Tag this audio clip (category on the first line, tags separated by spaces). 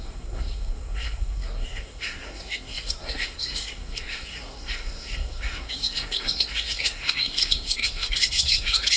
Soundscapes > Urban
Ambience April Gergueil H5 Outdoor Rural Spring Village Zoom